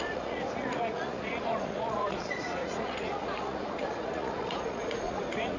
Praha 1, Czechia, Old Town Square